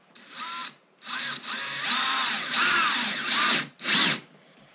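Cordless drill driving wide-head screws through a swivel caster's mounting plate, running in four bursts, one short, one long, one brief and one about a second long near the end, with the motor's pitch rising and falling.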